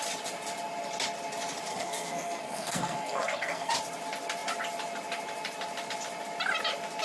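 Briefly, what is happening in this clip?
Small clicks and knocks of handling at a kitchen sink over a steady two-note hum, with a few short wavering pitched calls.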